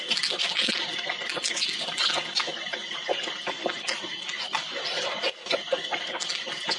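Close-up eating sounds: meat being torn and picked off a bone by hand, with wet clicks, crackles and lip smacks at an uneven pace, loudest about half a second in. A steady high chirring of night insects runs underneath.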